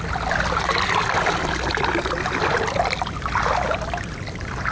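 Shallow seawater splashing and sloshing in irregular swells as a wader's hands and legs move through it, over a steady low hum.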